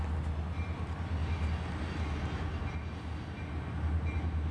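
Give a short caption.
Two mechanical railroad-crossing bells, a Western Cullen Hayes and a Safetran, ringing with fast even strokes as the crossing activates. The Safetran bell is worn and struggles while the gates lower.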